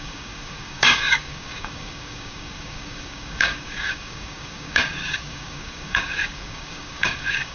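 Kitchen knife slicing through cooked beetroot and knocking on a wooden cutting board, five sharp taps at an uneven pace, each with a short ring. A steady low hum runs underneath.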